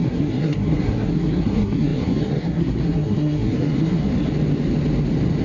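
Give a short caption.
Steady hum of a Boeing 737-400's CFM56-3 jet engines at low idle power, heard from inside the cabin, with no spool-up.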